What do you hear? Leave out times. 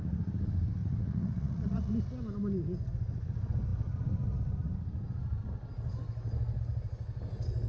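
Motorcycle engine running steadily while riding along a street, a continuous low rumble.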